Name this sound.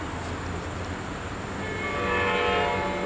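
train horn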